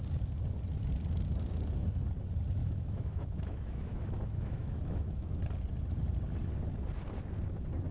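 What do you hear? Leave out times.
Motorcycle engine running with a steady low rumble as the bike rides along slowly in a column of other motorcycles, heard from the rider's seat.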